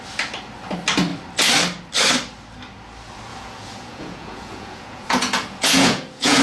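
Cordless impact driver with a 10 mm socket running in short bursts as it backs out the bolts on a snowblower's friction-drive cover: a group of bursts about one and a half seconds in and another group about five and a half seconds in.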